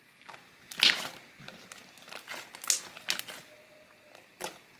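Homemade glue-and-lotion slime being stretched and kneaded by hand, trapped air popping out of it in a string of sharp clicks and crackles, the loudest about a second in.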